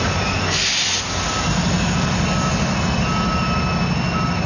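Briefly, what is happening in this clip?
Two Norfolk Southern diesel locomotives running light at low speed, their engines giving a steady low rumble.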